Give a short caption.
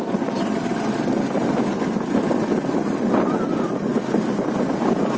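Motorcycle running steadily on the move, with wind rushing over the microphone.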